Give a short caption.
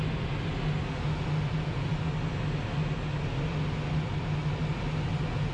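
Steady rush of airflow past a Blaník glider's canopy and over the camera in gliding flight.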